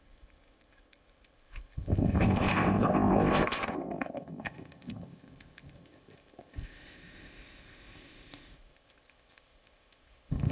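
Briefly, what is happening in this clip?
Scuba diver breathing through a regulator underwater.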